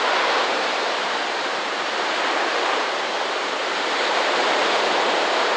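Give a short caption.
Small waves breaking on a tropical sandy beach.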